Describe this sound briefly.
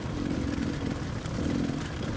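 Off-road dirt bike engine running at low speed over rocky ground, its note rising and falling over and over with the throttle.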